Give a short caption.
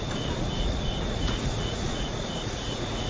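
Crickets chirping in a steady, evenly pulsed night chorus over a low, even rumbling background noise.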